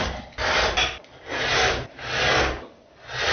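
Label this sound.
leather cutting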